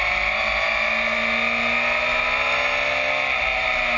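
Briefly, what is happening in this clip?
Yamaha FZ1's inline-four engine under way.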